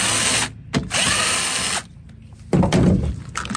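Cordless drill/driver backing out screws, in two short runs of about a second each, each one spinning up as the trigger is pulled. About two seconds in comes a loud clunk, followed by light clicks and rattles.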